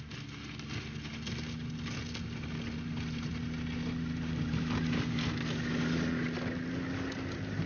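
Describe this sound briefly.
A vehicle engine running steadily, growing gradually louder, with a crackling noise over it.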